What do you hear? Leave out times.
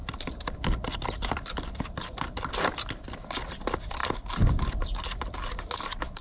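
A metal spatula stirring and scraping a stiff cement-based hydraulic sealing compound in a plastic tub as it is mixed with water for filling cracks in concrete: a fast, continuous run of gritty scrapes and clicks, with a couple of louder knocks against the tub.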